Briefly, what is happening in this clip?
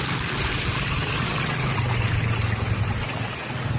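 Water running steadily, like a small stream, with a low steady hum underneath.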